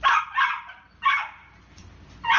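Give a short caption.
Small brown poodle barking at a floating balloon as it plays: four short barks.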